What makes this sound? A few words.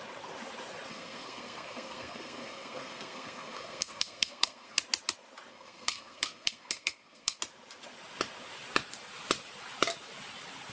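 campfire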